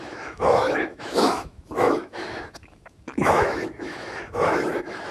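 A man breathing hard from exertion during press-ups: a series of short, forceful breaths, about one a second, with a brief pause near the middle.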